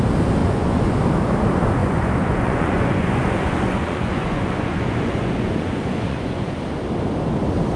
太麻里海岸, Taimali Township, Taiwan - Sound of the waves
At the beach, Sound of the waves, birds sound
Zoom H2n MS+XY